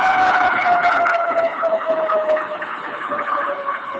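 Emergency-vehicle siren sounding one steady tone that slides slowly down in pitch, over street noise, with a few sharp clicks in the first half.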